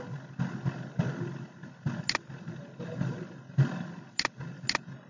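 Three sharp computer mouse clicks, about two seconds in, then two more close together near the end, over faint low background noise.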